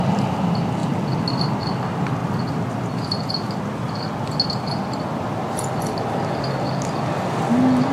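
Crickets chirping faintly and steadily in short repeated pulses, with a few soft clicks from the two dogs' play. Near the end a dog lets out a short, low, slightly rising whine-growl.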